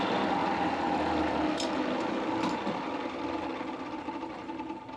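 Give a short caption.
Small clicks and taps of hand work.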